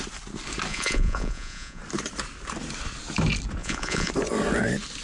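Carbon-fibre wheelchair frame being lifted and manoeuvred inside a car, with scattered knocks, clatter and rustling as it bumps the seats and trim; the heaviest, dull thump comes about a second in.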